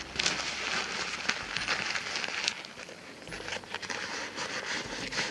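Thin fabric rain cover rustling and crinkling with many small crackles as it is crumpled and stuffed by hand into a camera bag's pocket.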